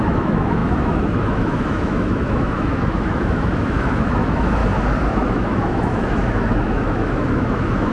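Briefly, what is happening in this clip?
Street traffic: cars passing with a steady rush of tyre and engine noise.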